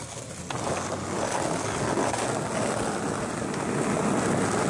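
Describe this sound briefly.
Skateboard wheels rolling over concrete paving slabs: a steady gritty rumble, broken a few times by sharp clacks of the board.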